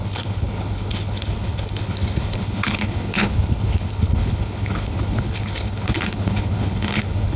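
Guinea pigs nibbling and chewing a soft fruit treat: faint small crunching and ticking sounds, with a few sharper clicks scattered through.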